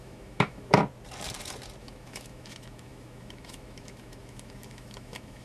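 Two quick knocks as a plastic cosmetic tube is set down on a wooden desk, then plastic packaging crinkling, with scattered small crackles as a cellophane packet is handled.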